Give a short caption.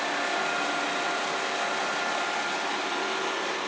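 A London Midland Class 172 Turbostar diesel multiple unit running.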